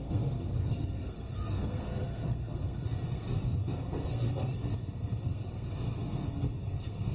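Iyo Railway Takahama Line electric train running, heard from inside the carriage: a steady low rumble of the wheels on the track, with faint clicks here and there.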